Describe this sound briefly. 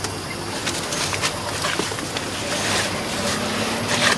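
Monkeys moving about: faint rustling and scattered small clicks.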